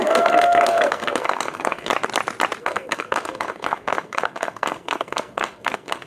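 Audience clapping, loud at first and tapering off, with a voice calling out briefly near the start.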